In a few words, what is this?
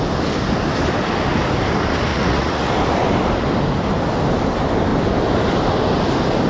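ocean surf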